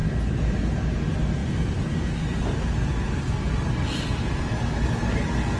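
Steady low rumble of a large store's background noise, with a faint short sound about four seconds in.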